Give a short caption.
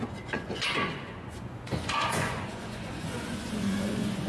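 Metal clunks and scrapes as a worn front control arm is handled against the suspension.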